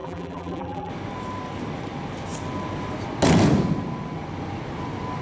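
A judoka thrown onto tatami mats, landing in a breakfall: one loud slap and thud about three and a half seconds in, over a steady background hum.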